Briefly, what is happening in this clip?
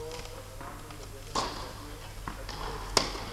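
Sharp knocks of tennis ball impacts echoing in a large indoor tennis hall.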